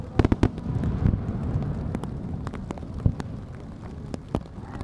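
Aerial fireworks shells bursting: a series of sharp bangs over a low rolling rumble. The bangs thin out about three and a half seconds in, then pick up again near the end.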